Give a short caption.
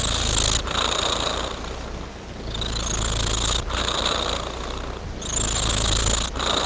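Domestic tabby cat purring steadily while dozing.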